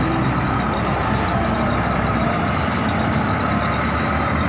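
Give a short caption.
Diesel engine of a large coach bus running steadily as the bus pulls slowly away.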